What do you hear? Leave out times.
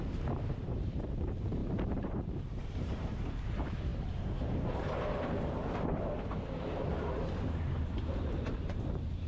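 Strong wind buffeting the microphone in a steady low rumble, with a few knocks as the chairlift's metal safety bar is raised early on.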